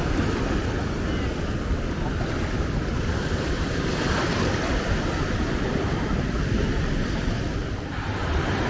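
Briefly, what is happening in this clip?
Surf washing onto a sandy beach, a steady rush of waves with wind buffeting the microphone.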